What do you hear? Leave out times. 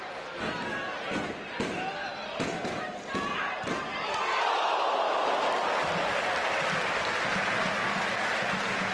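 Pitch-side sound at a football match: shouting voices and crowd noise.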